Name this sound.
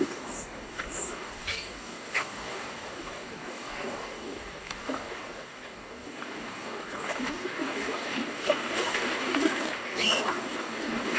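water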